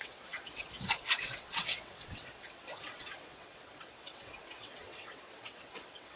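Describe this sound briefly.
Wild hogs wading through shallow creek water onto a sandbar.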